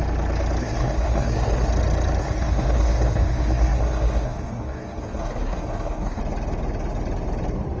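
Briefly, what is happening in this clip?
Powertrac Euro tractor's diesel engine running as the tractor is driven.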